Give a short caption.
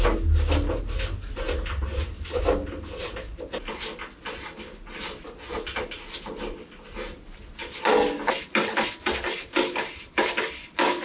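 Hand work on an air compressor's plastic fan shroud: a bolt tightened with a screwdriver and parts handled, giving scattered clicks, rattles and scrapes.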